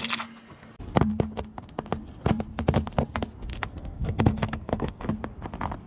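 Car tyre rolling over and crushing objects on asphalt: a loud plastic crack right at the start, then from about a second in a long run of irregular crunches and snaps as the wheel flattens soft and brittle objects.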